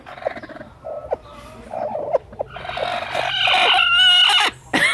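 Broody hens calling from their nesting boxes: low, broken clucks and grumbles at first, then from about three seconds in a louder, drawn-out squawking call that breaks off briefly near the end.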